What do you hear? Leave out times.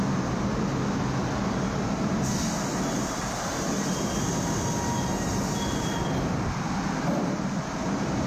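Steam-powered sawmill machinery running: a steady, loud rumbling din with short high squeals several times.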